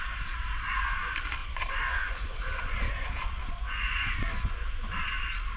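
A crow cawing over and over, about one harsh caw a second, over a steady low rumble.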